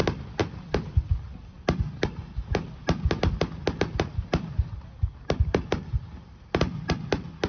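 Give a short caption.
Fireworks display.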